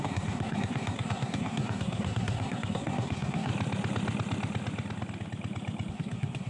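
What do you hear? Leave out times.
Small Petter-type diesel engine running steadily at a tube well, its exhaust beating in a rapid, even rhythm, with the pump's outflow gushing and splashing into the water channel.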